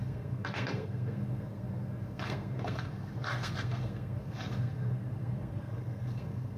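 Several light knocks and clatters of hard objects being handled and set down on a wooden table: a metal glow-plug igniter and a plastic fuel tank. The loudest knock comes about half a second in, over a steady low hum.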